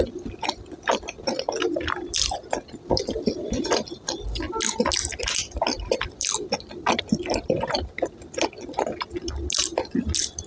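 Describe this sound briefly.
Close-miked chewing and mouth sounds of a person eating.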